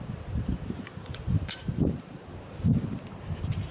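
Beeman P17 air pistol being handled and its top half swung open on its hinge: a few sharp clicks and dull knocks, the loudest knock near the end.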